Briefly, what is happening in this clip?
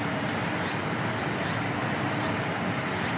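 Steady outdoor background ambience: an even rushing noise with nothing standing out.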